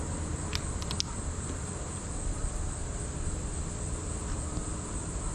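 Steady high-pitched insect chorus over a low rumble, with a few sharp clicks about half a second in.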